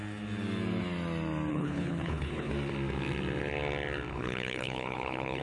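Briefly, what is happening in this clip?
Moriwaki MD250H racing motorcycles, 250 cc four-stroke singles, passing one after another through a corner. The engine pitch drops as they brake.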